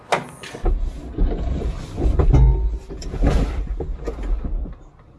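TYM T574 tractor's cab door clicking open, followed by clunks, creaks and rustling as someone climbs up the step into the cab and settles into the seat.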